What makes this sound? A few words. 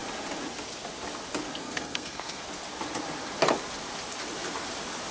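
rain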